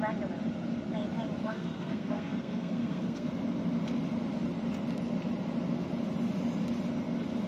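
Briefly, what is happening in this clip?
A city bus in motion heard from inside the passenger cabin: a steady low drone of engine and road noise that holds even throughout, with brief snatches of voices over it.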